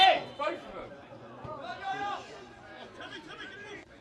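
Men's voices shouting and calling during a football match. Loud shouts open it, then quieter calls and chatter go on, and there is a brief low knock at the very start.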